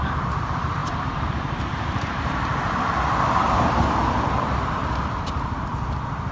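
Road traffic: a car's tyre noise swells to a peak about three and a half seconds in and fades. Underneath is a steady low rumble of wind on the microphone of a rider in motion.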